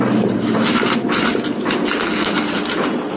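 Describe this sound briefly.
Close-up crunchy chewing of papdi gathiya, a crisp fried gram-flour snack, with a run of sharp crackles.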